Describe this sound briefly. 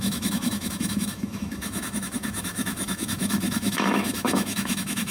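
Coloured pencil scratching quickly back and forth on paper as an area is shaded in.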